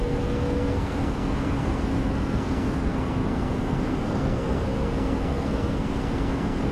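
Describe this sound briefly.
Motorcycle engine running at a steady cruising speed of about 85 km/h, heavy wind and road noise on the rider's microphone. A steady engine hum holds under the rush, and a fainter, higher tone fades in and out a few times.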